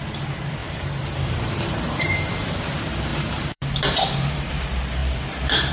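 Pad thai noodles sizzling steadily in a hot wok as they are stir-fried. In the last couple of seconds a metal spatula scrapes and knocks against the wok a few times.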